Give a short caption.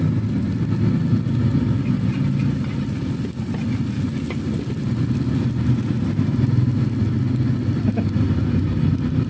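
A running engine hums steadily close by, its low drone shifting a little in pitch, with a metal spatula now and then clinking against an iron wok.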